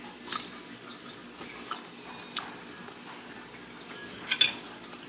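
Eating sounds: small scattered clicks and smacks of steak being pulled apart and eaten by hand, then a sharp clink of a fork against the plate about four and a half seconds in, the loudest sound.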